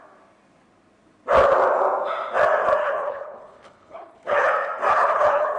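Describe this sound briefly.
A dog barking loudly and repeatedly, in runs of one to several barks with short pauses between them.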